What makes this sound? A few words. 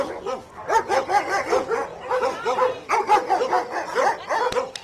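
dog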